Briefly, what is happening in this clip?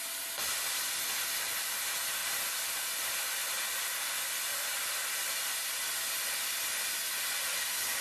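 Cut 50 ST air plasma cutter's torch arc cutting thin steel at its 11-amp minimum.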